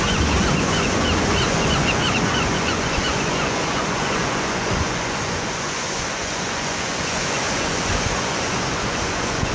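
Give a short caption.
Surf breaking and washing over a rocky shore as a steady rushing hiss.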